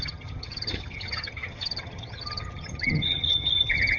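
A cricket chirping steadily, short high pulsed chirps nearly two a second, with a brief louder bird call near the end; liquid trickles faintly into a bowl.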